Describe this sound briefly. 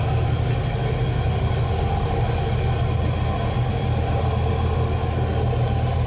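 Diesel engines of a high-speed catamaran ferry running at low speed while it manoeuvres in harbour: a steady low drone with a faint steady whine above it.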